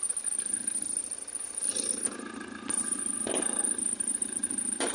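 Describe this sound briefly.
Toyota Hilux turbo-diesel engine idling, growing louder as the bonnet is opened.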